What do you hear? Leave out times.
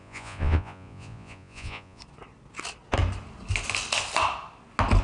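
Cutting pliers snipping a stretched heater-element coil wire into pieces: a handful of sharp clicks and short crunches, with the loose coil scraping and rattling against the cutting mat between cuts.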